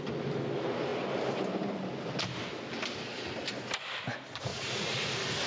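Heavy-duty ball-bearing telescopic slides rolling under a large kitchen slideout as it is pushed in: a steady rumble, with a couple of sharp clicks and a brighter hiss near the end.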